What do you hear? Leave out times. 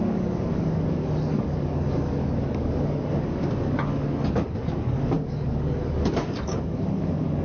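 Front-loader garbage truck's engine running steadily under hydraulic load as the forks lift a dumpster.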